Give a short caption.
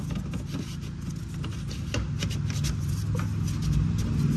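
A fuel pump lock ring being turned by hand onto the fuel tank, giving a few short scrapes and clicks over a steady low hum.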